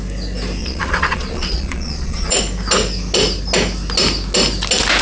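Plastic bag of MSG, a plastic spoon and a clear cup being handled: quiet at first, then, about halfway through, a run of sharp clicks and crackles at about two to three a second.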